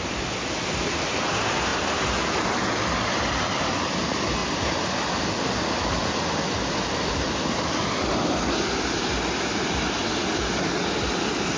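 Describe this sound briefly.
Steady rush of a small waterfall, water sliding and splashing over rock ledges into a pool.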